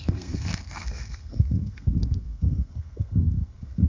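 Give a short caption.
Low rumbling and bumping of a handheld phone's microphone being moved about.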